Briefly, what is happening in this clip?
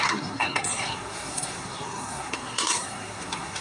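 Scattered metallic clinks and knocks from an old rear brake rotor being worked loose from the wheel hub of a pickup truck.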